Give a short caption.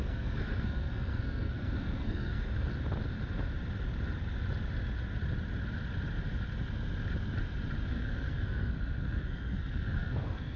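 Steady wind rush over the camera microphone on a Honda NC750X motorcycle cruising at an even speed, over the bike's parallel-twin engine.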